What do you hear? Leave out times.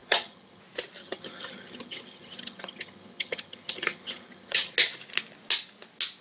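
Stiff plastic clamshell packaging crinkling and clicking as a RAM stick is worked out of it, with scattered sharp snaps, a handful of them loud.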